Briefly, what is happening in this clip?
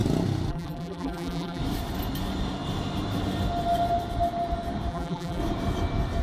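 A modern light-rail tram running past close by on its rails: wheels rumbling on the track, with thin high tones coming and going.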